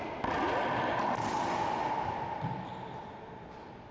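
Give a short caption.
Racquetball rally: a handful of sharp cracks as the rubber ball is struck by racquets and slams off the court walls and floor, each hit ringing on with a long echo in the enclosed court.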